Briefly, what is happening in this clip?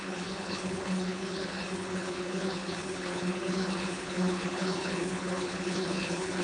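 Electric motors and 12-inch propellers on the wingtips of a home-built rotating-wing multicopter, humming steadily as it hovers with its wings spinning.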